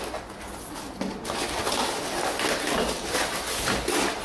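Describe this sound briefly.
Plastic packing tape and cardboard being torn and peeled by hand off a long parcel, in uneven rips and crinkles, some sharper than others.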